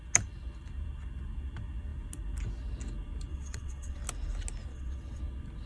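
Scattered light clicks and taps of small repair tools working on an opened smartphone, with one sharp click about a third of a second in.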